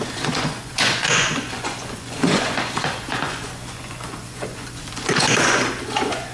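Hands working a part free in a car's engine bay with the engine off: scattered clicks and knocks of plastic and metal parts, with the loudest clatter about five seconds in.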